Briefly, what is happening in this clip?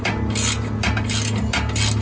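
Wrench clinking and tapping against a bolt and the steel frame of a utility vehicle, in irregular sharp metallic clicks, as a bolt is worked loose.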